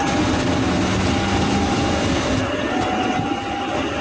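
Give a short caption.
KRL electric commuter train running on the tracks: a steady rumble of wheels on rail, with faint steady tones that come and go.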